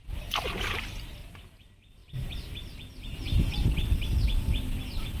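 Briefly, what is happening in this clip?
Outdoor pond-side ambience.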